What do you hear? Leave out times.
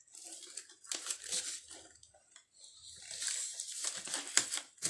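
Plastic packing film crinkling as a folding table is handled and turned over, with a few sharp clicks and knocks.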